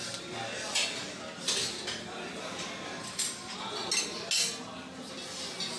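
Metal serving utensils and dishes clinking at a buffet counter: about five sharp clinks, the loudest a little past the middle, over low background chatter.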